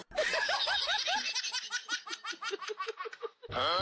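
High-pitched laughter, a quick run of repeated "ha" syllables at about five a second, lasting about three seconds. A short loud sound follows near the end.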